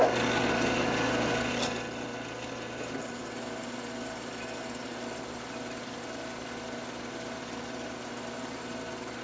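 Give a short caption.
Drill press running as a twist bit bores deep holes into an aluminum block, played back sped up so the machine sound is raised in pitch.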